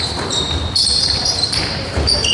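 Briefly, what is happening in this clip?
A basketball being dribbled on a sports-hall floor, with players' trainers squeaking in short, high chirps as they run and change direction.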